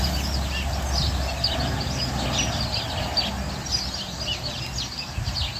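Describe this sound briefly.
Small birds chirping in many quick, short notes all the way through, over a low rumble that swells and eases.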